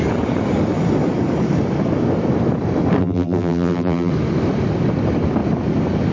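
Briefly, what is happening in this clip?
Steady wind rush on the microphone of a moving motorbike, with the bike's engine and tyre noise under it.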